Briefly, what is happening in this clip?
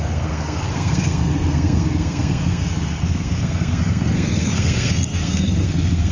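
Motorcycle engines running steadily close by, with cars and motorbikes passing on the road.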